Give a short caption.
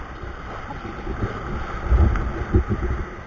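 Whitewater rapids rushing around an inflatable raft, with paddle strokes splashing and irregular low buffeting of wind and water on the microphone.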